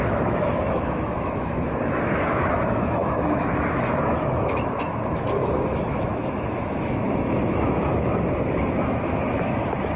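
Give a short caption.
Double-stack intermodal freight train's well cars rolling steadily past, steel wheels rumbling and clattering on the rail, with a couple of brief high wheel squeals.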